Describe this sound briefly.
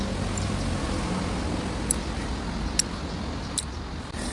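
Outdoor background noise: a steady low rumble.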